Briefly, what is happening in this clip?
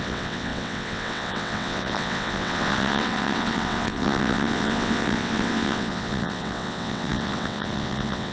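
Blade 350QX quadcopter's brushless motors and propellers whirring, heard close from the camera riding on the quad, the pitch rising and falling as the throttle changes. A few sharp clicks cut in.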